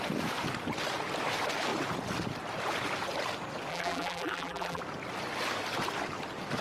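Water lapping and splashing irregularly against the hull of a Lancer 25 sailboat moving under sail, with a steady wash of wind and water behind it.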